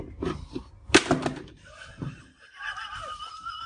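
Pie Face toy game being cranked: a run of plastic clicks from the turning handle, then one sharp snap about half a second in as the spring-loaded plastic hand flips up and splats whipped cream onto the pug's face. A wavering high tone holds through the second half.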